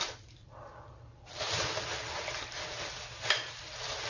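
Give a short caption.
Plastic oven bag crinkling and rustling as hands pull it open.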